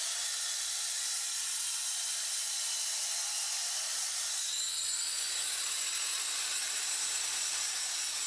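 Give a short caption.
A power tool working marble runs with a loud, steady hiss.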